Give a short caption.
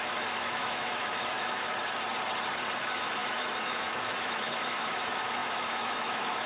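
Atlas/Craftsman 12-inch lathe running loud and steady, its spindle-mounted cutter milling a tooth into a steel gear blank fed past it by the power crossfeed.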